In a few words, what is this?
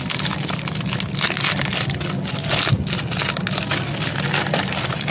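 snack wrapper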